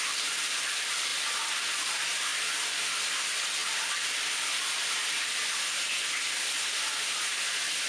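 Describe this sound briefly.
Shower running in a tiled cubicle: a steady hiss of water spray that does not change.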